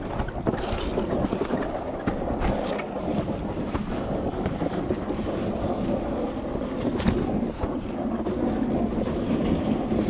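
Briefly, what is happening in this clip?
Sur-Ron electric dirt bike being ridden: the electric motor's whine rises and falls in pitch with the throttle over a steady rushing noise.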